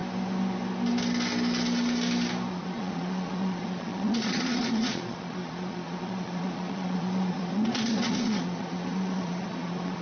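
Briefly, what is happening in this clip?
Wire-feed welder laying short tack welds blind on the rusty fender brace.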